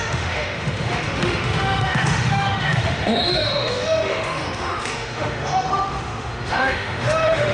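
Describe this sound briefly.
A basketball bouncing on a hardwood gym floor during play, with the voices of players and spectators in a large indoor hall. A few short high squeaks come at intervals.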